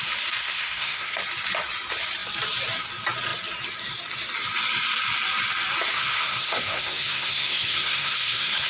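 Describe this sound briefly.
Chicken pieces and sliced onion sizzling steadily in a frying pan, with short clicks and scrapes of a wooden spatula against the pan as they are stirred.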